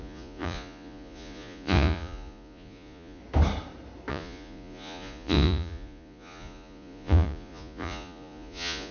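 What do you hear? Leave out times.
Repeated box jumps onto a homemade wooden plyometric box.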